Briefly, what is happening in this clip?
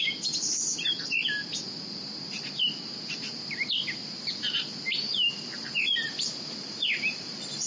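Evening nature ambience: many short, quick bird chirps over a steady high insect trill like crickets.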